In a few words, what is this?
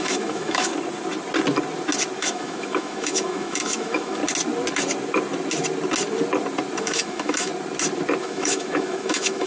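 kitchen utensils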